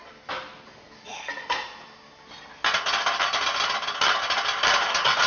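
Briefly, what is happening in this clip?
A loaded barbell and iron plates clanking against a steel power rack: a few separate clanks.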